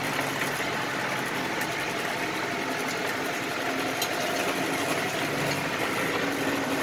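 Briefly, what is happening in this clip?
Farm tractor engine running steadily at an even pitch while the tractor hauls a manure spreader across the field, heard from the cab.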